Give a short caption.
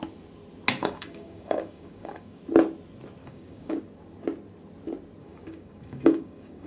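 Close-miked crunching and chewing of wet, broken black chunks.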